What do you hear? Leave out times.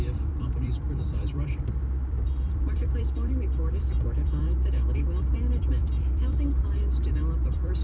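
Steady low road and engine rumble inside a moving car's cabin, with a muffled voice speaking under it throughout.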